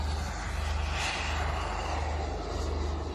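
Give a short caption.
Radio-controlled model jet flying past.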